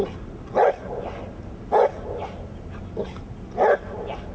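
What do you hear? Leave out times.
A large dog barking.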